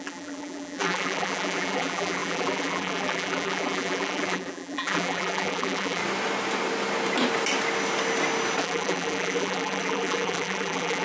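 Dell laser printer starting a print job on a sheet of fabric: a sharp click about a second in, then its mechanism running steadily, with a brief dip and another click about five seconds in and a few light ticks after.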